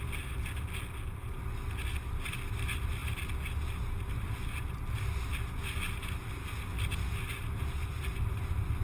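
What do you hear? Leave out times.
Steady low wind and road rumble on an action camera mounted outside a moving car.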